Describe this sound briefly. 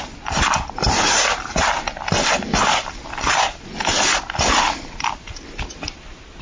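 Knife chopping food on a cutting board.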